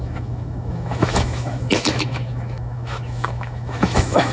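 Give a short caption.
Baseball pitches popping into the catcher's mitt.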